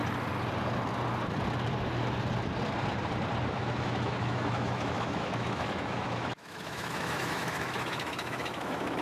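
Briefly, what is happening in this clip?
A column of tanks and military vehicles driving past, a steady loud drone of engines and running gear.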